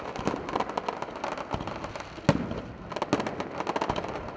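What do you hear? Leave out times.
Fireworks barrage.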